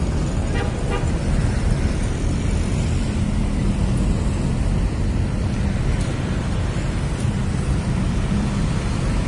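Steady road traffic noise: a low, even rumble with no breaks.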